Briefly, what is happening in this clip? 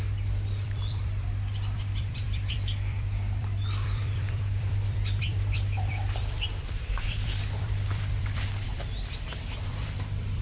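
Small birds chirping on and off over a steady low hum.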